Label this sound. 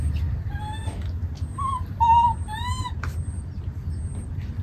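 monkey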